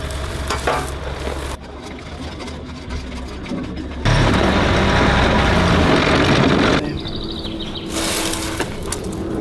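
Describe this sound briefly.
Diesel excavator engine running steadily while it lifts a scrap steel beam on slings, with scattered knocks and clanks. The sound changes abruptly several times.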